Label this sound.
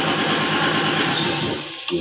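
engine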